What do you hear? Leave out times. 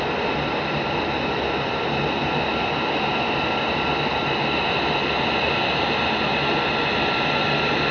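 F-22 Raptor's twin F119 turbofan jet engines running at taxi power: a steady rush with a high turbine whine.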